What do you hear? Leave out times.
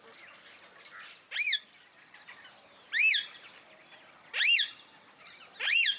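Indian ring-necked parakeet calling.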